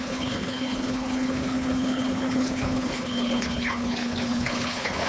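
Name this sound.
dump truck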